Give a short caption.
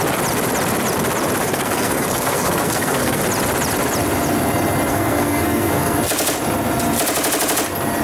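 Mi-8-type military helicopter's turbine engines and rotor running steadily.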